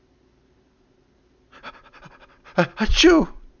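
A man's voice, silent at first: about halfway in, faint crackly breathing, then a short loud voiced exclamation with a bending pitch, acted out for effect rather than words.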